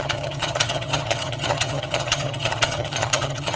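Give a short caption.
Bernina sewing machine stitching steadily: a rapid, even run of needle strokes over the motor's whir as fabric is fed through.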